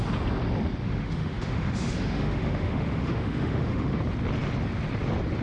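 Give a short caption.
Loud steady rumble with wind noise on the microphone.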